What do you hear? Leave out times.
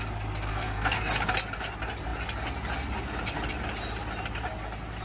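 Diesel engine of a JCB JS81 tracked excavator idling with a steady low hum.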